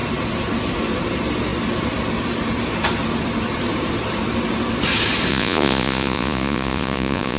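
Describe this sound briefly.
Rotary high-frequency blister welding and cutting machine running with a steady hum and a low tone.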